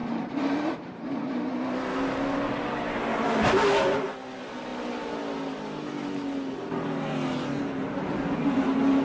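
NASCAR stock car's V8 engine heard from an onboard camera, its pitch rising and falling as the driver works the throttle through traffic and wrecks. A loud burst of noise about three and a half seconds in stands out over the engine.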